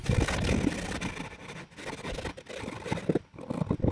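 Cloth wiping oil finish over a wooden box: an irregular scraping rub in uneven strokes, loudest in the first second and thinning out near the end.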